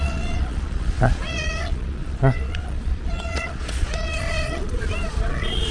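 Tabby cat meowing repeatedly: a run of short, high, steady-pitched meows about a second apart.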